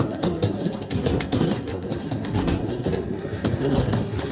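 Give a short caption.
A vehicle engine running under a dense, steady clatter of rattles and knocks.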